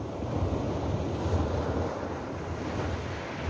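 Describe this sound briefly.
Small sea waves breaking and washing up over a pebble beach.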